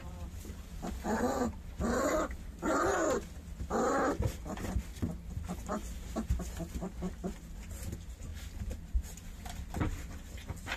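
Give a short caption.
Three-week-old puppies whimpering.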